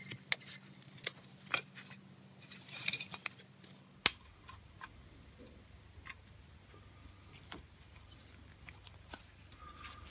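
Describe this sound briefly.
Small steel parts of a paper hole punch being handled with gloved hands: scattered light metallic clinks, taps and rustles.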